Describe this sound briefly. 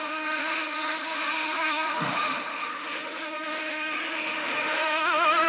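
Radio-controlled racing speedboat engines running at high revs, one high-pitched drone whose pitch wavers up and down as the boats race around the course.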